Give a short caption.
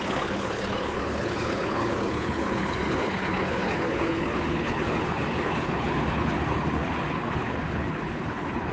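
Road traffic on a city avenue: a continuous wash of cars driving past.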